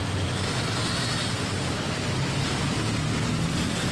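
Steady street traffic noise with a motor vehicle engine running close by.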